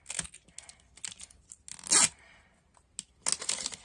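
Plastic packaging of a mini mystery Squishmallow being torn open and crinkled by hand: irregular rustles and rips, with the loudest rip about halfway through.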